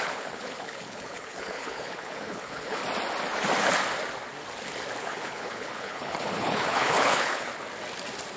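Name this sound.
sea waves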